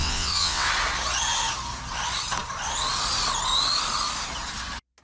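Brushed electric motor of a WLtoys 124019 1:12 RC car whining up and down with the throttle over a loud rush of tyre noise as it drives on asphalt. The sound cuts off abruptly about four and a half seconds in, followed by a few sharp clicks.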